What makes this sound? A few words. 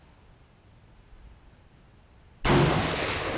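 rifle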